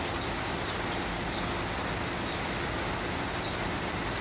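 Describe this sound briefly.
Steady rain falling on wet paving stones.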